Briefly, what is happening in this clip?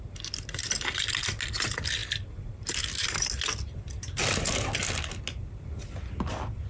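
A Tomica die-cast toy truck being turned over in the hands: irregular clusters of small clicks and light rattles from its metal and plastic body and wheels, mixed with brief rubbing and sliding sounds.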